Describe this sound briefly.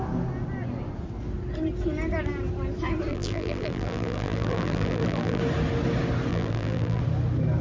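Steady low drone of a car ferry's engines under way.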